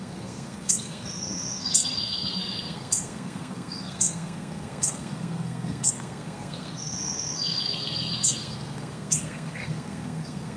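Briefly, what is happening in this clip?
Birdsong.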